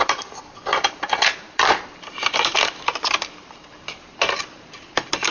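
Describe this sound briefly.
Irregular small clicks, taps and light scrapes of fingers working a part loose inside an opened laptop, around its cooling fan and copper heat pipe.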